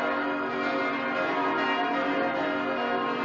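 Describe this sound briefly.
Church bells ringing continuously. The strikes follow close on one another, so their ringing overlaps and never dies away.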